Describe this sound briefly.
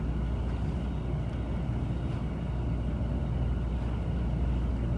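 Steady low rumble and hiss of background noise with a few faint, thin steady tones above it and several faint ticks.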